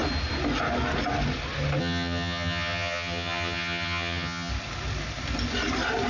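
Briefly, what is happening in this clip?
Thick spice paste frying and sizzling in a black pan, stirred and scraped with a metal spatula.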